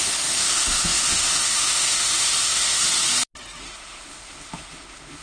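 Blended tomato and chile salsa sizzling loudly in hot oil in a cooking pot, the first frying that seasons the sauce, with a steady hiss of steam. The loud sizzle cuts off abruptly about three seconds in, and a much quieter sizzle follows.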